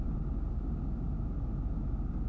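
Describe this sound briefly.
Large crawler crane's diesel engine running steadily as a low drone.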